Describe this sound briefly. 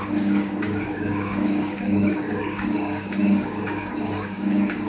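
Kitchen stand mixer's electric motor running with the dough hook kneading stiff bread dough: a steady motor hum that wavers in loudness as the dough is worked.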